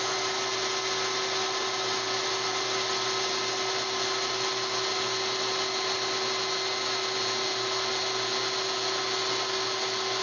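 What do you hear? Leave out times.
DeWalt compact router spinning at steady speed on a CNC gantry while it cuts grooves in a sheet: a constant motor whine with a few fixed tones over a haze of cutting and airflow noise.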